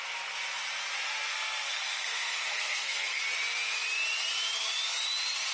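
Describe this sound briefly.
Super stock diesel 4x4 pulling truck at full throttle, dragging the sled down the track.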